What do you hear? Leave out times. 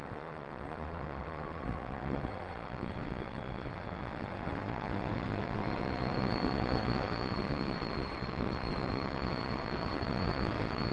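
Honda Gold Wing motorcycle on the move.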